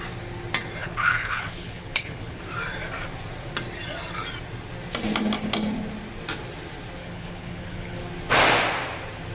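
Metal ladle stirring a kadai of simmering gravy, with scattered clinks and taps of the ladle against the pan over a steady low hum. About eight seconds in comes a loud, short burst of noise.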